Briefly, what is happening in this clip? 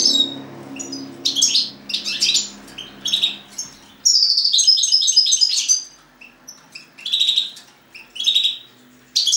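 Caged European goldfinch singing: high twittering phrases with fast trills, broken by short pauses.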